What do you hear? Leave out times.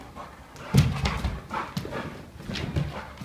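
A dog scuffling in rough play, with many irregular clicks and knocks.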